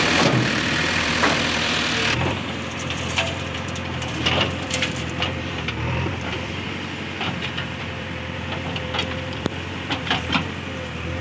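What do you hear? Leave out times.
JCB 3DX backhoe loader's diesel engine running steadily under hydraulic load while the backhoe digs and loads soil.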